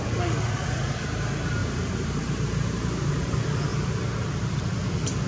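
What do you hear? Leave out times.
A steady low rumble of outdoor background noise.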